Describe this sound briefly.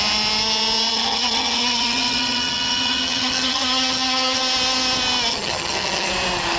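Parilla two-stroke kart engine heard on board at race speed.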